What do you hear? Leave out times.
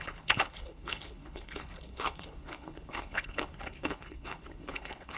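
Close-miked eating of spicy instant ramyeon noodles.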